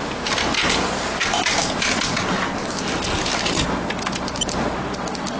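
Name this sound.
clicks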